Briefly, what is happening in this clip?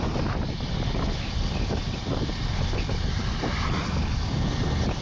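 Riding a motorcycle at speed: steady wind rush and buffeting on the microphone, with the engine and road noise underneath.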